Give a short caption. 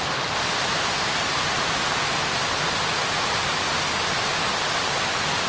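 Steady rushing of the Dynjandisá river's cascades and rapids below Dynjandi waterfall in Iceland, an even, unbroken wash of falling and churning water.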